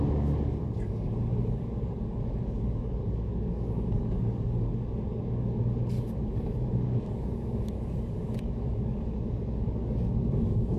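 Road and engine noise of a moving car heard from inside the cabin: a steady low rumble, with a few faint ticks.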